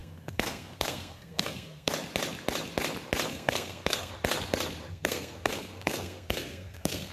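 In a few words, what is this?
fireworks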